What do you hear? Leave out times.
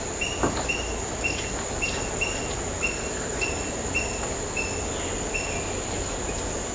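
Steady high-pitched insect drone.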